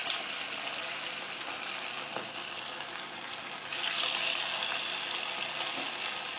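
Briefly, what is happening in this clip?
Soya and spinach koftas deep-frying in hot oil in a small saucepan.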